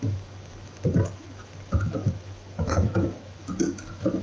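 Computer keyboard keystrokes: light, irregular clicks, a few a second, as text is typed.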